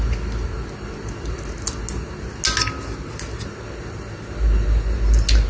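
A few faint clicks and light taps of a small metal part being handled, one a little louder with a short metallic ring. A low rumble of handling noise on the camera comes in toward the end.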